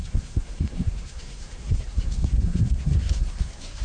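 Hands and a sleeve sweeping close past the microphone, giving a run of soft, irregular low thumps and rumbles that grow denser about halfway through.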